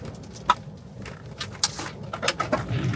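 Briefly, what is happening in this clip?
Cab noise of the Ford F-150 Lightning Switchgear, an electric off-road truck, driven hard on dirt: a steady low rumble of tyres and suspension with frequent sharp clicks and knocks of dirt striking the body.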